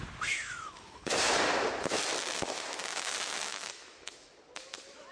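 A mortar-style firework shell bursts with a loud bang about a second in, followed by a couple of seconds of dense crackling that dies away.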